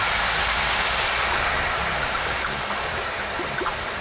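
Red wine poured onto a very hot steel disco griddle, hissing and sizzling as it boils off in steam among browned osso buco and vegetables: deglazing the pan. The hiss is loudest at first and slowly fades, with a few small crackles.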